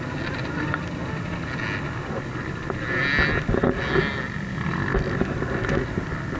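Many off-road motorcycle engines running together at a race start line, a steady low rumble, with a few sharp clicks and brief snatches of crowd voices.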